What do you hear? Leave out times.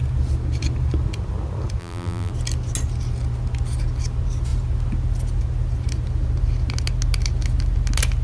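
Plastic joints and parts of a Robot Spirits Atlas Destroyer action figure clicking as it is handled and posed: many small ticks and three sharper clicks.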